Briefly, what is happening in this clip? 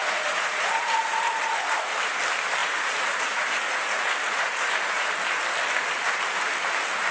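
A large hall audience applauding steadily.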